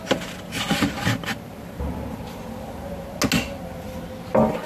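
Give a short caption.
Sharp plastic clicks and knocks as a magnetic clip-on sunglass lens snaps onto and comes off a plastic eyeglass frame, and the frames are set down on a hard surface. There are about a dozen of them spread out, the loudest coming in close pairs.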